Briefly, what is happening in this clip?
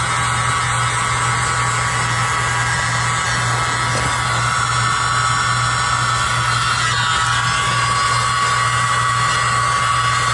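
Electric hair dryer running steadily: a continuous airy rush over a motor hum, blowing wet acrylic paint outward on the canvas to open it into a bloom.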